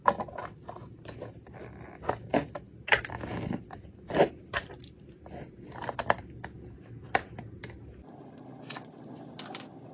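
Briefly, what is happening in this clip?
Sharp plastic clicks and taps at irregular intervals as Crayola markers are handled and pushed into the ports of a plastic Crayola Marker Mixer.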